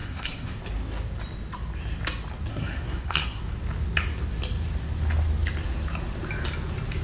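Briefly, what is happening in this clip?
Close-miked chewing of bhatura and chole, with irregular wet mouth clicks and smacks.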